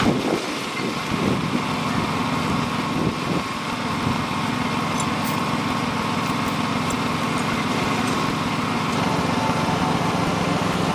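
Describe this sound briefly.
Engine running steadily while it powers a hydraulic log loader's boom and grapple.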